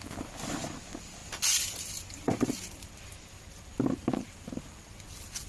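Air potato bulbils dropped into a plastic basin: a few irregular hollow knocks, a single one then two close together, after a brief rustle.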